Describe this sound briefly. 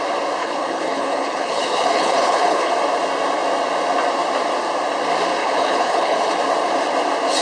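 Gremo 1050H harvester working hard: its engine and hydraulics run steadily under load while the harvester head feeds and delimbs a conifer stem. Repeated short bursts of crackling and rasping cut through the steady noise as branches are stripped and the stem is worked.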